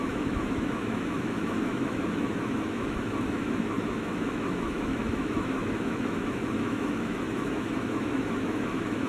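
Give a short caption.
Steady room noise: an even hum and hiss that does not change.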